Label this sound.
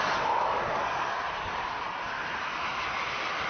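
jet engine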